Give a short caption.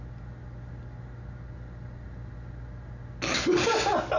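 Air conditioner humming faintly and steadily.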